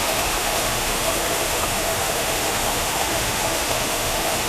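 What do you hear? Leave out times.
Water falling down a rock face and splashing: a steady, even rush with no change.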